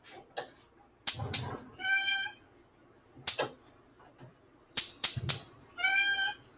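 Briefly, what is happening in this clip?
Clatter of kitchen items being knocked and set down.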